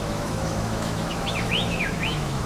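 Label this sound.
bird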